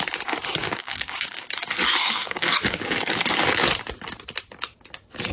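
Plastic sweet packet of Vidal filled strawberry gummies crinkling and tearing as its sealed top is pulled open, with a louder stretch of rustling about halfway through.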